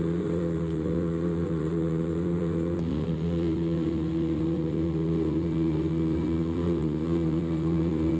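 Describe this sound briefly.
A boat's motor running steadily with a low drone. The drone jumps to a different pitch and level abruptly several times.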